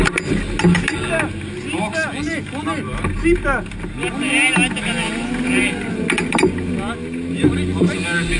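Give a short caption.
Sharp clicks and knocks from a driver change in a Formula Student race car: seat-harness buckles being handled and a driver bumping against the cockpit.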